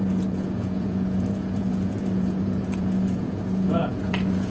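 A steady machine hum fills the background, with a few faint clicks of hand-eating and chewing on rice and curry. A brief voice sound comes about four seconds in.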